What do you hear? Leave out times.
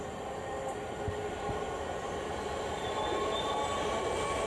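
A South Western Railway electric multiple unit passing on the line.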